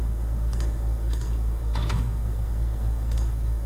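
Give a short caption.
Typing on a computer keyboard.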